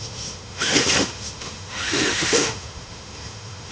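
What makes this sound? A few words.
RC truck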